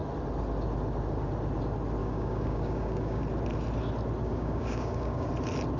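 Truck engine and road noise inside the cab while driving on the highway: a steady low rumble.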